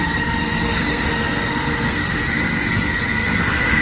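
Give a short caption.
Interior of a Class 317 electric multiple unit on the move: the traction motor whine climbs steadily in pitch as the train gathers speed, over the constant rumble of wheels on rail.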